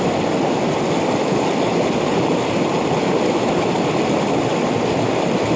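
Mountain torrent rushing steadily over rocks.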